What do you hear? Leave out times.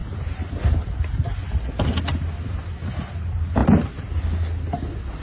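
Scattered knocks and scrapes of boards being handled and set in place in a grave.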